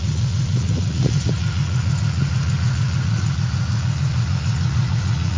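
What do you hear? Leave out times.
2000 Chevrolet Camaro Z28's 5.7-litre (350 ci) LS1 V8, fitted with Hooker headers and Borla mufflers, idling with a steady, even low exhaust rumble.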